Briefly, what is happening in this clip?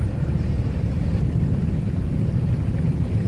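Steady low rumble with no clear pitch and no break.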